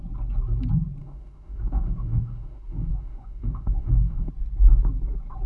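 Wind buffeting the camera microphone on a small boat at sea, a low, uneven rumble that swells and dips, with water slapping against the hull.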